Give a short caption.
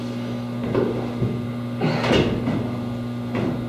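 Scattered brief thumps and scuffs, about half a dozen, over a steady low electrical hum.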